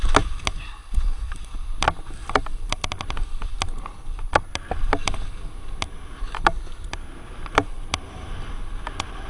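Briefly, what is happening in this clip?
Skis sliding and turning through snow, a continuous rushing hiss with a low rumble on the microphone. Frequent sharp clicks and knocks come at irregular intervals throughout.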